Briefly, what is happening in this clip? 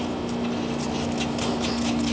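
Gloved hands spinning the top nut onto the shock absorber's piston rod above the compressed coil spring: faint rubbing with small scattered metallic ticks, over a steady low hum.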